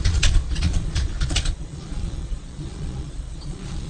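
Computer keyboard typing: a quick run of keystrokes entering a number, about ten clicks in the first two seconds, then only a low hum.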